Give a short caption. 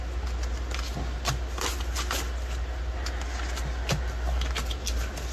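Australian polymer banknotes being flicked through and counted by hand: a run of crisp plastic rustles and snaps.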